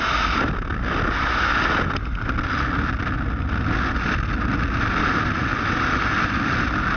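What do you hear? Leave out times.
Freefall wind rushing over a GoPro Hero 3 in its housing, a loud steady rush from falling at terminal speed.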